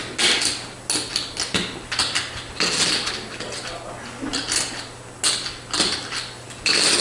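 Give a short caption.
Clay poker chips clicking together as a player fiddles with his chip stack: a string of irregular sharp clicks and clatters.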